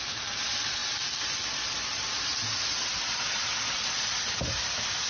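Fish cakes and sliced onions sizzling steadily in a hot frying pan as they are stir-fried, with a single thump near the end.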